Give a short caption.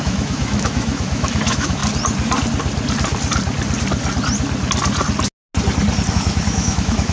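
A small engine running steadily, a low throb with a fast, even pulse.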